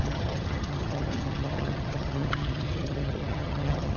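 Outdoor street ambience with a steady low rumble, from wind on the microphone or passing traffic, and faint distant voices, with a short high squeak about halfway through.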